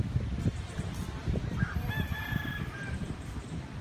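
A single drawn-out bird call, held for about a second near the middle, over a steady low rumble with repeated thumps.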